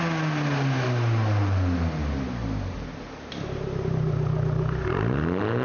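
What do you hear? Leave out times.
BMW G20 330i's B48 turbocharged four-cylinder engine repeatedly revved while stationary, through an aftermarket valvetronic catback exhaust with catless downpipes.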